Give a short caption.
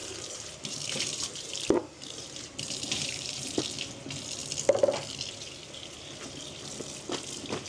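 Kitchen tap running onto taro slices in a plastic colander, the water splashing into a stainless steel sink, with scattered knocks as the colander and a plastic basin are handled.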